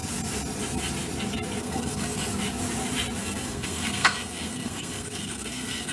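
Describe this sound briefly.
Badger airbrush hissing steadily as it sprays coloured cocoa butter into a polycarbonate chocolate mould.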